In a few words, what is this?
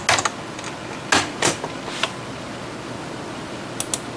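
computer keyboard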